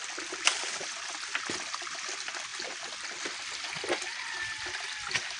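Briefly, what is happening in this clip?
Thin water trickling down a rock face, a steady light hiss, with scattered sharp clicks and crackles over it.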